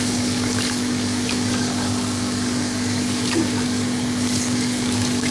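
Water poured from a drinking glass into a stainless steel pot of black mulberries and sugar, running and splashing onto the fruit.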